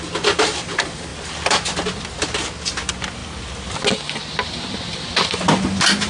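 Scattered light clicks and knocks from a toy foam-dart blaster being handled right against the camera, the loudest about three and a half seconds in.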